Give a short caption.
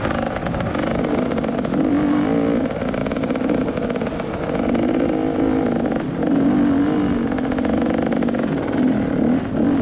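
Enduro dirt bike engine running under the rider as it is ridden along a dirt trail, the revs rising and falling with the throttle.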